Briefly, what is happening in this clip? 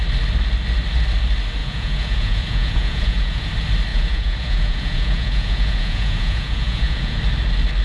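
A motorcycle riding at highway speed: steady engine and road noise under heavy, continuous wind buffeting on the helmet-camera microphone.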